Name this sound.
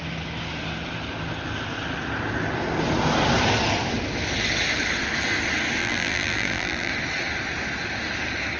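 wind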